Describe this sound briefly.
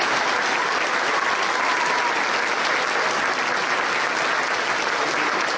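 Audience applauding steadily, a large crowd clapping.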